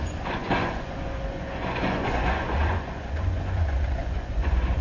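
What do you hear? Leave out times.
Diesel engines of Hino 500 and Isuzu Giga dump trucks running as the trucks drive and manoeuvre on a dirt haul road, a steady low drone.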